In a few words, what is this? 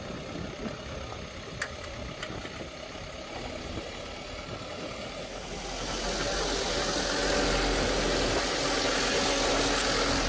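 snow groomer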